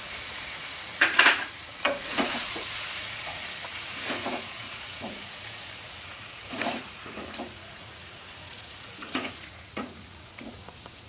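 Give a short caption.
A spoon scraping and knocking irregularly against a kadai as dry-cooked chicken curry is dished out of it, over a steady sizzle of the meat frying in its released oil. The sizzle fades gradually.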